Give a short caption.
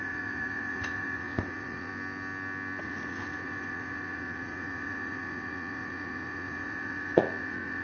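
Hot-air rework station's blower running with a steady hum.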